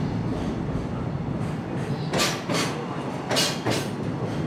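Container wagons of a JR Freight train rolling past with a steady rumble. In the middle come two double clacks, about a second apart, as the wheelsets of coupled wagons cross a rail joint.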